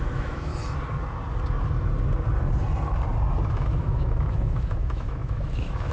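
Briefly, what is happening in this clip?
Car driving slowly over a rutted dirt and sand track.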